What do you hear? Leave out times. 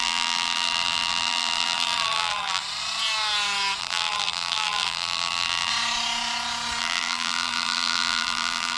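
Dremel rotary tool with a sanding drum grinding a plastic RC buggy suspension arm. Its motor whine dips in pitch over and over as the drum is pressed into the plastic and climbs back as the pressure eases, with a few steadier stretches. It is rounding off a spot on the arm for clearance and cleaning off burrs.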